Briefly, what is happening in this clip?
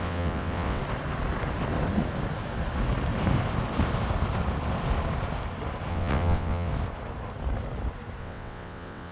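Motorcycle riding in city traffic.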